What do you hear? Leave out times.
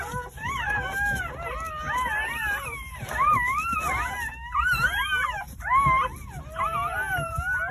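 Newborn Jindo puppies crying: several high, wavering squeals overlapping one another, with short breaks between them.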